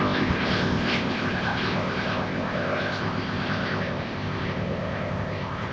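Boeing 787-9 Dreamliner's twin turbofan engines in a climb just after take-off: a steady jet roar with faint whining tones that slowly drop in pitch, easing off a little toward the end as the airliner moves away.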